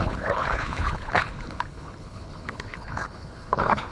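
Shallow sea water splashing and sloshing as a small mullet is brought in and scooped into a landing net, with a few sharp knocks and clicks near the end.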